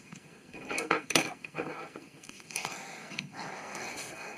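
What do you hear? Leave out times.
Small plastic parts of a model tram clicking and knocking as an interior plate is worked back into the body by hand and with a plastic tool.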